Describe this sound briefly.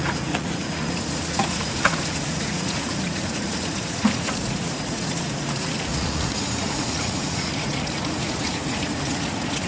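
Water spraying from a garden-hose nozzle onto mud on a wire-mesh sieving screen, a steady hiss.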